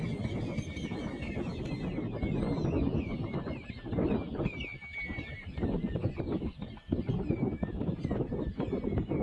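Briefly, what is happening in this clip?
A flock of shorebirds calling.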